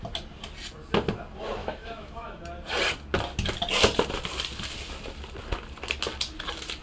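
Hands handling and opening a cardboard trading-card box: the box slid and turned, cardboard rubbing and scraping, with light taps as the lid is worked open.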